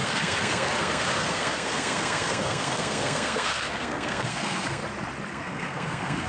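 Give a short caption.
Water rushing and splashing past the hull of a moving boat, with wind buffeting the microphone.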